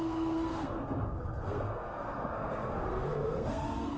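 FPV quadcopter's motors and propellers (iFlight Xing-E motors, Ethix P3 props) whining at a steady pitch, then dropping away about half a second in as the throttle is released for an inverted yaw spin, leaving a rushing air noise with a wavering pitch. Near the end the whine glides back up as throttle returns to pull out of the move.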